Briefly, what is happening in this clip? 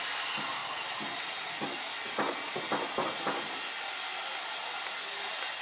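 Timber planks knocking and clattering as they are handled, in irregular scattered clusters, over a steady hiss.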